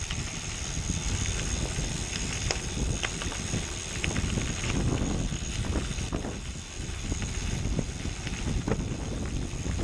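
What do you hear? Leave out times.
Bicycle tyres rolling over a gravel road, a steady low rumble.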